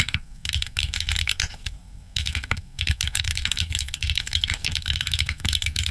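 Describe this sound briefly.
Fast, continuous typing on a mechanical keyboard fitted with SWK F3 switches, in an aluminium-plate Geon Frog Mini with no foam and ABS doubleshot keycaps: a dense run of key strokes broken by a few short pauses.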